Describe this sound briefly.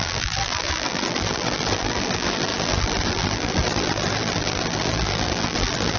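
A large waterfall heard from close to its base: a steady rush of falling water and spray.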